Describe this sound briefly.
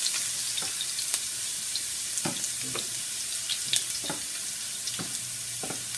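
Minced garlic sizzling in hot oil in a skillet, the sizzle slowly dying down.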